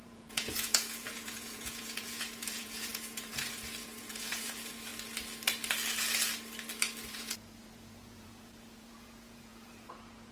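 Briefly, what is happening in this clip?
Kitchen cooking sounds: two long stretches of crackling, clattering noise with sharp clicks, each starting and stopping abruptly, over a steady low hum.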